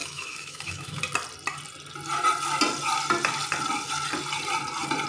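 A spoon stirring melting ghee in a steel saucepan on a gas stove, clicking and scraping against the pan's metal sides, over a steady hiss.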